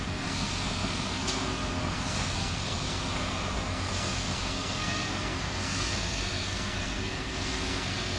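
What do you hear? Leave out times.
Excavator's diesel engine running steadily at high revs.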